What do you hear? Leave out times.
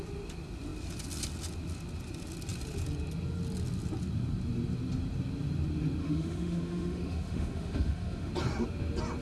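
Hankyu 8000 series electric train heard on board.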